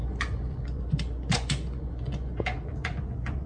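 Glass lid of a Crock-Pot slow cooker being seated and adjusted by hand, with its locking clips: a handful of light, scattered clicks and taps.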